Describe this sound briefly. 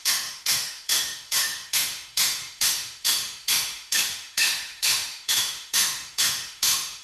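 Hammer driving a steel bolt through the pivot holes of a steel log grapple.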